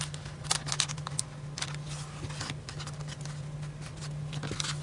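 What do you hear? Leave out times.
Crinkling cellophane packets and rustling paper as craft supplies are handled, with scattered small clicks and taps.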